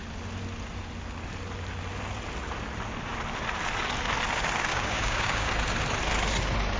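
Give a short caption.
A city bus passing close by in traffic, its engine running with a steady low hum and its tyres hissing through wet slush.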